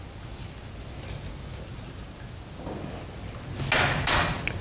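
Two sharp clinks of kitchenware knocking together, about half a second apart near the end, over a faint low hum.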